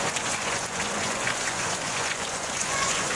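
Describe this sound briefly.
Heavy rain falling steadily on a flooded paved street, splashing into standing water.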